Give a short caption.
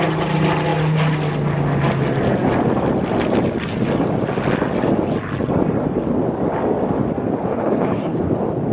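Bell P-63 Kingcobra's Allison V-1710 V12 engine and propeller droning steadily in a flyby.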